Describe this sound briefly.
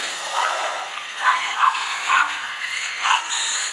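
Electric Traxxas RC trucks driving on asphalt, their motors and gears whining up and down in pitch as they speed up and slow down, with scattered ticks and clicks.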